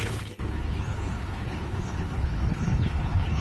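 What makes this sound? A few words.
outdoor ambience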